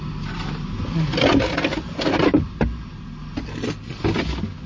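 A steady low mechanical hum, with a few knocks and scraping bursts in the middle and one sharp click just before three seconds in.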